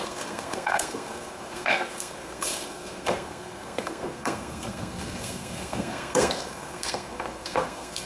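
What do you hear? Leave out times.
Irregular light clicks and taps of a throttle cable and handlebar parts being handled on a Yamaha WaveRunner III 650 jet ski.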